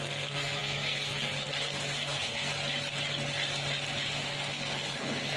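Eggs sizzling in hot oil in a metal kadai as a metal spatula scrambles them for egg bhurji: a steady frying hiss, over a steady low hum.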